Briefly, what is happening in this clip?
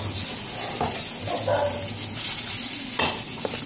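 Hot annatto-and-butter oil sizzling in a wok as leftover rice is spooned in, with a few sharp clicks of the metal spoon on the pan.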